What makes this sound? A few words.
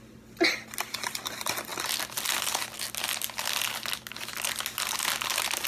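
chip bag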